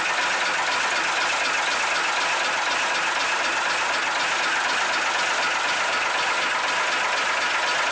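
Praga S5T truck's air-cooled diesel engine idling steadily.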